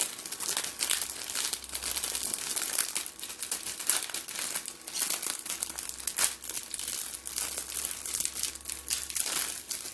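A thin clear plastic bag crinkling as hands pull it open to take out a sticker sheet, a continuous run of sharp crackles that rises and falls in loudness.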